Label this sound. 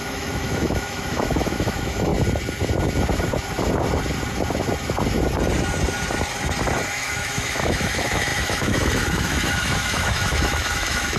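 wind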